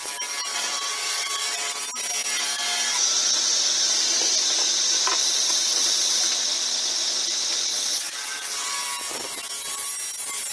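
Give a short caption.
Table saw ripping the rough edge off planed ash boards: a loud, steady run of blade and motor through the wood.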